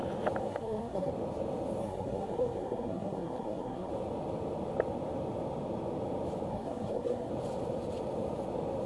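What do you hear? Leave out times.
Steady rushing noise in a car's cabin.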